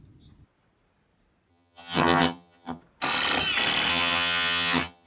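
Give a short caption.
Cordless drill driving screws into a wooden window frame: a short burst.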